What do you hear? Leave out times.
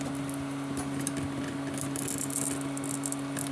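Scattered clicks, taps and light scraping as an Asus Nexus 7 tablet is prised apart by hand with a metal pry tool, coming in a few clusters, over a steady low hum.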